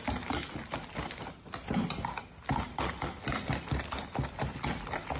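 A metal utensil beating raw egg batter with chopped onion, tomato and flour in a red plastic bowl: quick, uneven clicks and scrapes against the bowl, several a second, one louder knock about two seconds in.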